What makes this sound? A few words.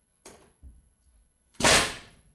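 nail gun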